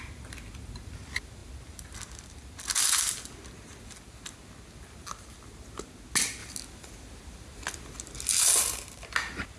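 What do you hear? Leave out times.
Sparse handling noises: short rustles and scrapes, sharp clicks and taps, and crinkling from a plastic makeup compact and plastic piping bags of slime being worked over a glass dish. The loudest sounds are two brief scraping bursts and a few sharp clicks.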